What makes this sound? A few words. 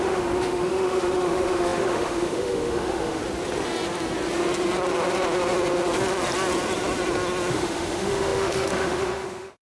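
bee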